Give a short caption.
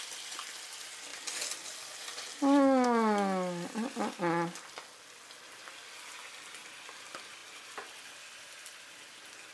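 Eggs frying in butter in a nonstick skillet, a steady sizzle.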